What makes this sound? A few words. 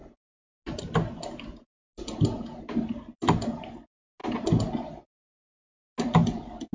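computer keyboard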